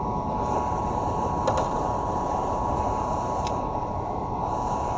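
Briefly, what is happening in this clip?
A steady motor hum with a high whine, over a low rushing noise.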